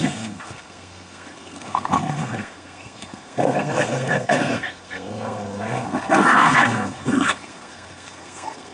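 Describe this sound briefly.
Dogs playing together.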